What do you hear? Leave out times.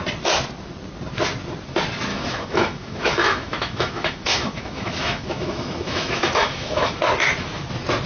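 Hard plastic RC truck parts being handled, giving a string of irregular clicks and light knocks, a few of them sharp.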